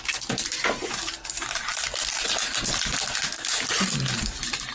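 Magic: The Gathering cards and booster packaging being handled and flipped through, a rapid run of crackles and clicks.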